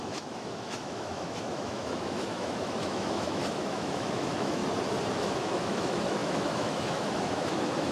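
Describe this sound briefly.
Steady rushing of a river in the canyon below, slowly growing louder.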